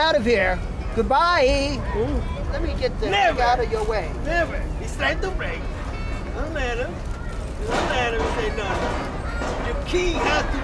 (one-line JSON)
{"title": "a chess game in Union square, march 2008", "latitude": "40.74", "longitude": "-73.99", "altitude": "12", "timezone": "Europe/Berlin"}